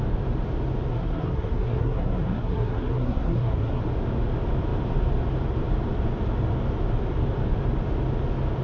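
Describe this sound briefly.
Steady road and engine rumble heard from inside a moving car's cabin, swelling slightly a couple of times.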